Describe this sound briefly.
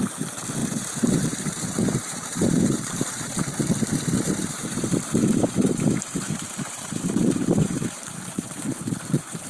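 Water gushing from the open end of an irrigation pipe and splashing into a flooded planting pit: a steady hiss with uneven low rumbling.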